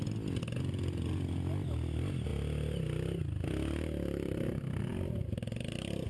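Off-road dirt bike engines running and revving up and down in pitch as the bikes work along a steep dirt trail.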